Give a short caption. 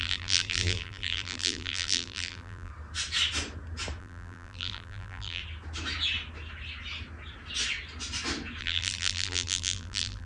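Small birds chirping.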